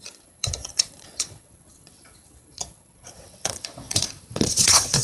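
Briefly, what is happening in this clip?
Handling noise from a phone camera: scattered sharp clicks and taps.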